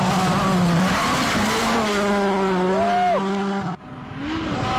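Volkswagen Polo R WRC rally car's engine held at high revs as it slides on loose gravel, with a hiss of gravel under the tyres. About four seconds in, the sound cuts off abruptly, then the engine comes back with revs climbing.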